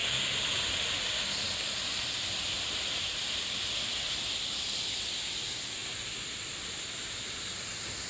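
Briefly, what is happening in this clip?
Waterfall pouring over rocks into a pond.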